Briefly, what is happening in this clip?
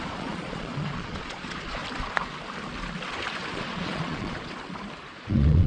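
Small waves lapping and splashing against shoreline rocks: a steady watery hiss with little splashes.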